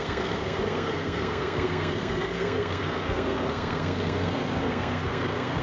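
Electric jigsaw running steadily as its blade cuts through a laminated wooden board.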